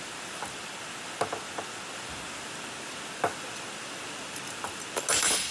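Metal knocks and clinks as a C-clamp is worked on an aluminium grille with a stainless mesh centre, resting on a bench. There are a few single knocks, then a quick cluster of sharper clinks near the end, all over a steady hiss of rain.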